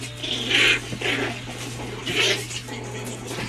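Puppies play-fighting, with three short squeaky cries about a half, one and two and a half seconds in, the first the loudest, over a steady low hum.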